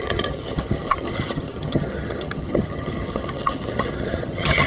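Spinning rod and reel being handled: a few faint, separate clicks and taps. Near the end comes a short whirring from the reel being cranked.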